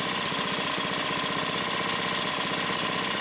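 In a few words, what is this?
engine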